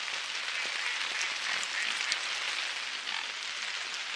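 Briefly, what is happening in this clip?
Steady patter of rain falling on lake water, with short splashy clicks scattered through it.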